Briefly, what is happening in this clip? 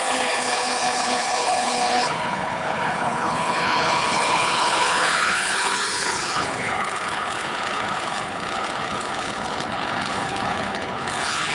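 Petrol-powered large-scale RC car's small two-stroke engine running at high revs.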